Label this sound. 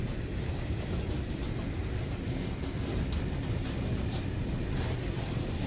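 freight train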